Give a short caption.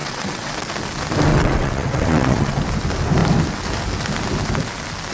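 Thunder rolling over steady rain.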